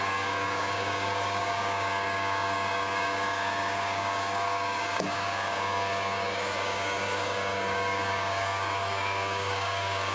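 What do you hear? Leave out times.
Gas-powered blower running steadily: a constant engine drone that holds one pitch.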